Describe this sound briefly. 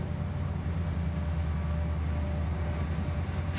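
Diesel locomotive CP 2246 approaching at the head of a train, its engine's low rumble slowly growing louder.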